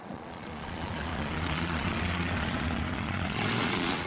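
Harley-Davidson Sportster XL 1200 Forty-Eight V-twin running through a loud exhaust, growing steadily louder as it revs. Police stop the bike moments later for being much too loud, which they put down to the exhaust.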